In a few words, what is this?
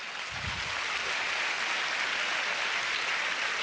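audience applause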